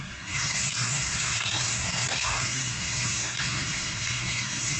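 A cup of water poured into a pot of cooked lentils, trickling and splashing.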